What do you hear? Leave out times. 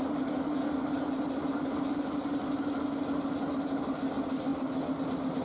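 ChME3 shunting diesel locomotive's six-cylinder engine running as it moves the passenger coaches along the platform: a loud, steady, throbbing drone.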